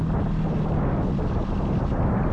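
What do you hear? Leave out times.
Vitacci XMT 250 motorcycle engine running steadily under light acceleration from about 30 to 40 mph, with wind rushing over the microphone.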